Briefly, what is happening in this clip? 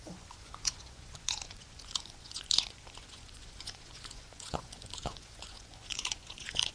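A Cavalier King Charles Spaniel chewing and smacking on a sausage, with irregular wet clicks and snaps that come in clusters.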